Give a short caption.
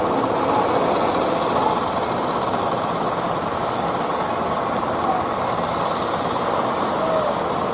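Engines of motor fishing boats running steadily under way, an even, unbroken drone.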